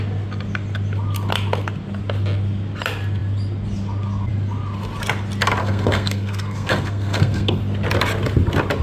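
Plastic clicks and taps as a toy excavator's plastic remote control and the toy are handled in a cardboard box, turning to crinkling of a clear plastic packing sheet near the end, loudest at the very end. A steady low hum runs underneath.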